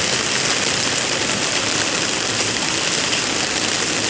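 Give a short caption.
Steady rain falling, an even hiss of drops.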